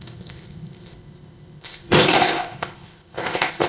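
Hard plastic toy elephant set down into a plastic basin, landing with a sharp clatter against the other plastic toys about halfway through, followed about a second later by a shorter rattle of clicks as it settles.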